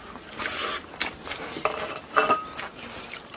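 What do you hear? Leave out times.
Chopsticks clicking and clinking on porcelain plates and bowls.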